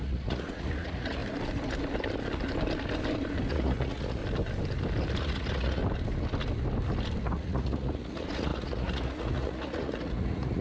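Mountain bike rolling fast down a dirt trail: tyre rumble and wind on the microphone, with frequent clicks and rattles from the bike over rough ground.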